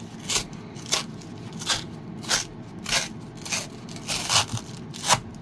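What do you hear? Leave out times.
Packaging being opened by hand.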